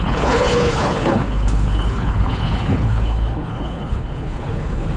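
A vehicle engine running with a steady low rumble that swells and eases, with a few short knocks over it.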